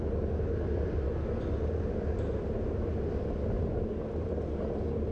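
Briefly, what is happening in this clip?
Steady low rumble of wind buffeting the microphone of a moving camera, with no distinct events.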